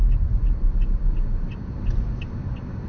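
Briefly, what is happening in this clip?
Car's turn-signal indicator ticking evenly inside the cabin, over the low rumble of the car moving.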